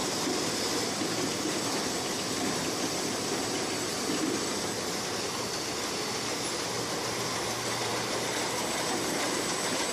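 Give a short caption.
Bottle sorting and conveying line running: the rotary table and curved slat conveyor carry empty plastic bottles with a steady mechanical clatter of bottles knocking together over a continuous hiss. A faint high-pitched whine runs under it.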